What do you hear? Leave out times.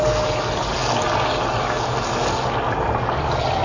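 Puris deep-frying in hot oil: a steady sizzle and bubbling of the oil.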